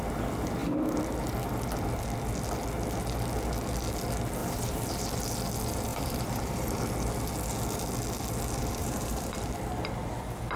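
Butter sizzling and melting in a hot nonstick skillet on a gas burner, pushed around with a spatula as it is being browned; a low, steady sizzle. There is one brief louder sound about half a second in and a few light clicks near the end.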